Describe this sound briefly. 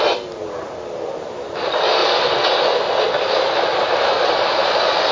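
Action-movie trailer soundtrack from a portable DVD player's small speaker, with no bass and no words.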